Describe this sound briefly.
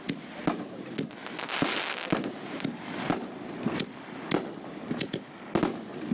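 Pyro Diablo 5-inch Hellfire canister shell fireworks bursting.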